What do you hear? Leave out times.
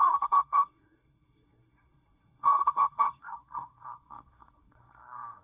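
Zebra dove calling.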